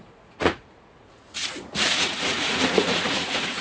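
A single sharp knock about half a second in. From about a second and a half, a hand rummages through polystyrene packing peanuts in a cardboard box, a continuous scratchy rustle.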